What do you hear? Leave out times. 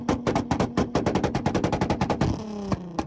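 Volkswagen engine held on a two-step launch-control rev limiter.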